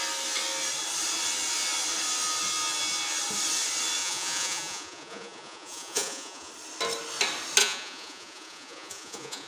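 A steady hiss for the first half, then a few sharp metallic clinks of steel pieces knocked against a welded square-tube steel frame, the loudest about seven and a half seconds in, with a few lighter ticks near the end.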